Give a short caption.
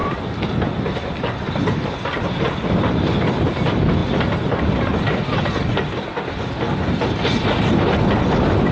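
Steam locomotive hauling a passenger train along the line.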